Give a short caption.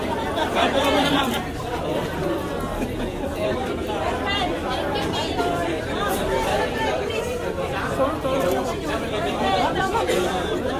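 Indistinct chatter of many people talking at once.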